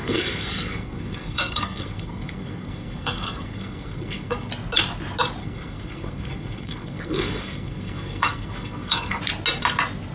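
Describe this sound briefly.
Spoon and fork clinking and scraping against a plate in scattered short clicks, with chewing.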